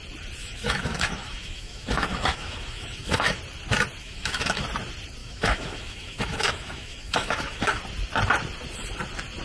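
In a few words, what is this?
knocking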